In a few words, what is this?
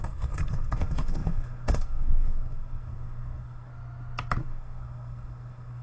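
computer keyboard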